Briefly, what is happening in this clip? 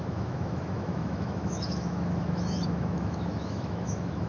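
Outdoor ambience: many small birds chirping on and off over a steady low background noise.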